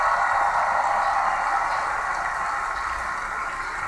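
Steady, even noise of a large stadium crowd that slowly fades, heard thin and narrow through a television speaker.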